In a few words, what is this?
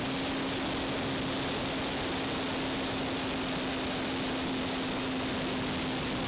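RC plane motor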